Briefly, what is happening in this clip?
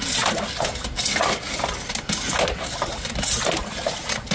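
Screw-together drain rods being worked along a blocked drain pipe.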